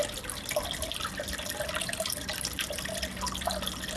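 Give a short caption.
Aquarium water bubbling and trickling steadily, a continuous fine crackle of small splashes and drips.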